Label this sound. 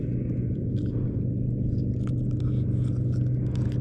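boat engine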